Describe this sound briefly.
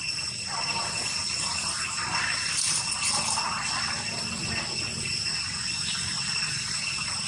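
Steady chorus of insects holding several unbroken high-pitched tones.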